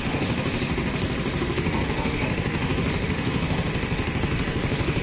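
A small engine running steadily with a fast, even pulse, with faint short high chirps scattered over it.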